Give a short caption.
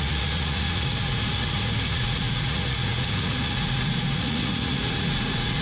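CZAW SportCruiser light aircraft's Rotax 912 four-cylinder engine and propeller droning steadily in level cruise.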